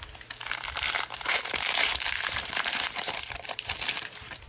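Crinkly plastic wrapper of a 2021 Mosaic Football cello trading-card pack being handled and ripped open, a dense crackling that builds about half a second in, is loudest in the middle and thins out near the end.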